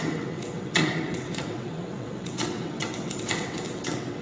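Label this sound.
lever press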